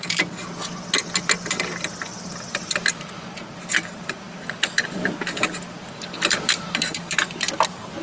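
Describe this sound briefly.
Metal clicks and clinks from an accelerator pedal assembly's bracket and sensor being handled and fitted by hand. The clicks are irregular and sharp.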